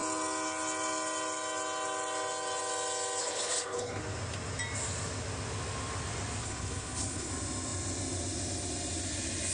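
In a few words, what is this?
train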